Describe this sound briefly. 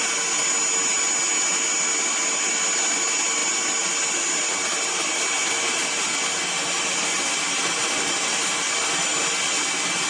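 Toolpost milling and grinding spindle on a lathe, its small high-speed motor running steadily with a high whine.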